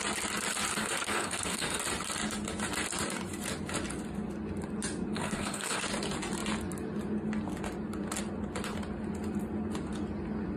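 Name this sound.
plastic bag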